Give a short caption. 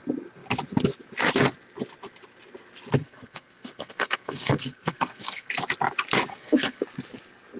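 Cellophane shrink-wrap crinkling and tearing as it is peeled off a hinged cardboard trading-card box, in short irregular crackles.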